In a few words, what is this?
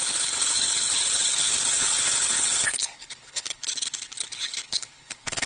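hand tools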